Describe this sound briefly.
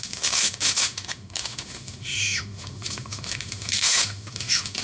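Wrapper of a 1990 Topps Traded baseball card pack being torn open and crinkled.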